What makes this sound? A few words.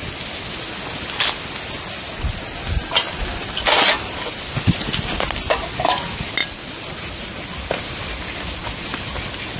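skewers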